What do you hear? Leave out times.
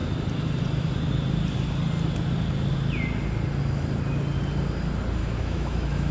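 Steady low rumble of background noise.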